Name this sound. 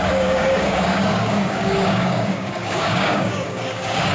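car engine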